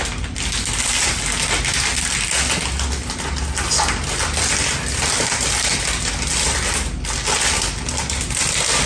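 A plastic courier pouch being torn open and crinkled by hand: steady crackling rustle with a few sharper rips, dying down near the end.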